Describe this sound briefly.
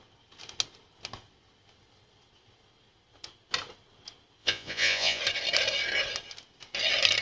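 Cumin seeds sizzling and crackling in hot oil in a steel pot. A few light clicks come first.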